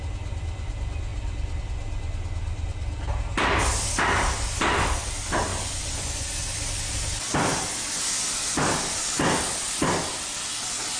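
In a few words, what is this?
hammering and hiss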